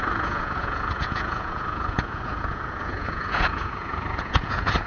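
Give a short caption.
Farm tractor engine running steadily.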